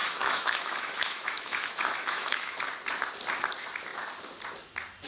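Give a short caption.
Audience applauding.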